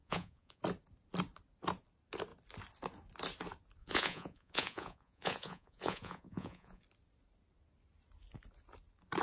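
A large batch of fluffy slime being squished, poked and pulled apart by hand, making short sticky squishes about two a second. They stop for about a second and a half near the end, then start again louder.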